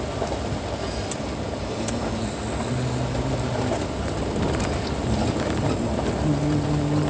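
Vehicle driving along a dirt road: a steady rumble of engine and tyres on the dirt, with a low steady hum coming in about three seconds in and again near the end.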